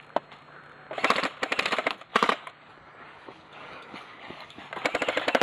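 Airsoft guns firing: a single shot, then a rapid burst of clicking shots lasting about a second and a half, and another rapid burst starting about four and a half seconds in.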